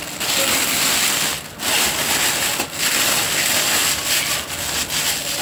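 Thin plastic fridge bag crinkling and rustling in irregular bursts with short pauses as it is pulled over a paraffin-coated hand and twisted shut to hold in the wax's heat.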